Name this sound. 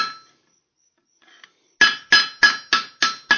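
hammer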